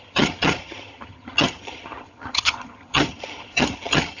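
Rapid pistol shots from a red-dot-sighted handgun fired during a practical shooting stage: about eight sharp cracks, some in quick pairs and some single, roughly half a second apart.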